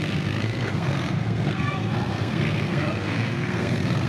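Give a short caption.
Underbone motorcycles racing on a dirt track, their small engines revving up and down as they pass, over a steady din of voices.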